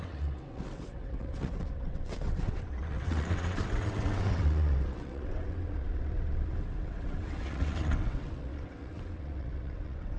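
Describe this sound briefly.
Lifted GMC Sierra AT4 pickup's engine working under load in deep snow, its revs rising and falling again and again, with several bursts of hiss.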